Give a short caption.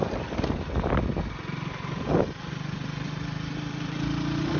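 A KTM RC sport motorcycle being ridden.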